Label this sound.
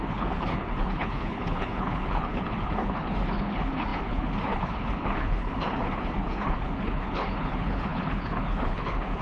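train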